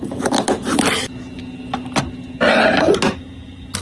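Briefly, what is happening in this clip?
Household items being handled and set in place: scattered knocks, clicks, scrapes and rustles.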